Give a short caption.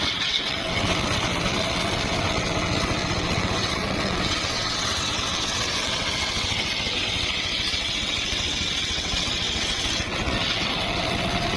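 Homemade engine-driven circular saw bench running under load, its spinning blade ripping lengthwise through timber over the engine's steady drone. A high whine from the blade shifts in strength several times as the wood is fed through the cut.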